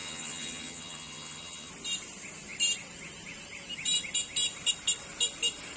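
Steady hum of road traffic. Over it, a bird gives short, sharp high chirps: a couple about one and a half and two and a half seconds in, then a quick run of about eight over the last two seconds.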